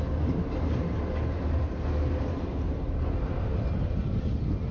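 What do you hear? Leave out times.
Suspended family roller coaster (Zamperla Air Force 5) in motion on its steel track: a steady, loud low rumble of the wheels running along the rails.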